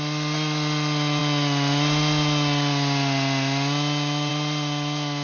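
Two-stroke chainsaw mounted in a chainsaw mill, running at full throttle as its chain rips lengthwise through a log. A steady high engine note that sags a little in pitch under the load of the cut around the middle, growing louder towards the middle and easing off near the end.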